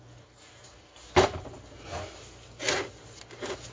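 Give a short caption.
Two short hissing bursts from an aerosol spray can.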